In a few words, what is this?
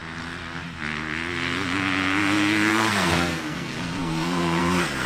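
dirt bike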